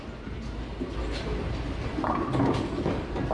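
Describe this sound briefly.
Bowling ball rolling down a wooden lane with a steady low rumble, with scattered sharp knocks and clatters from the alley.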